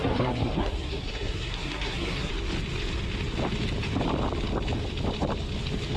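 Strong wind buffeting the microphone over the steady hum of a studded bicycle tyre rolling on clear lake ice, with a few short clicks in the second half.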